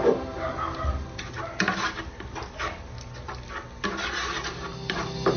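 A wooden spatula stirs and scrapes a chilli-garlic mixture frying in oil in a nonstick pan, with several sharp scrapes and taps against the pan at uneven times over a faint sizzle.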